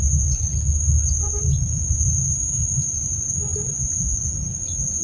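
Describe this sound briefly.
Outdoor insect drone, a steady high-pitched note, over a constant low rumble. Scattered faint bird chirps and a few light knocks come through.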